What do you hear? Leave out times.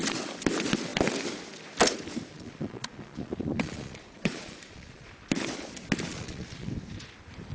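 Rifle fire on a firing range.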